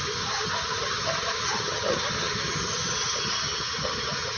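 Heavy construction machinery running at a distance: a steady hiss with a thin high whine that slides lower about three seconds in.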